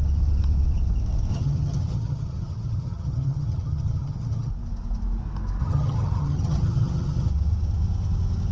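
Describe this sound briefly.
Old truck's engine running under way, heard from inside the cab as a low steady drone that steps up and down in pitch a few times as the gears are shifted. A few sharp knocks sound through it.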